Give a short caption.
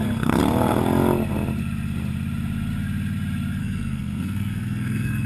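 A modified Can-Am Outlander ATV's V-twin engine running while wading through deep water.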